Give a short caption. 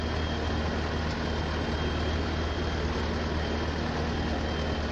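Rakovica 76 tractor's diesel engine running steadily with a strong low drone as the tractor drives across a field, heard from inside the cab.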